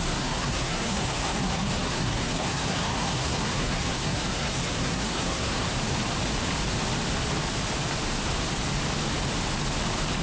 Königsheide, Südostallee, Berlin - ground water treatment plant
Königsheide forest, sound of a ground water treatment plant at work
(Sony PCM D50, DPA4060)